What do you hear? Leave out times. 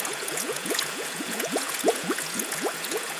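Plastic jug held under river water and filling.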